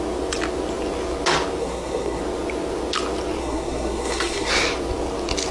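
Close-miked eating: biting and chewing pieces of honey-glazed fried chicken, with soft wet chewing noises. A sharp click comes about a second in and a smaller one a second and a half later, over a faint steady hum.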